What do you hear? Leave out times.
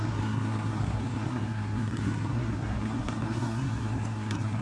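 ATV engine running steadily at an even pitch.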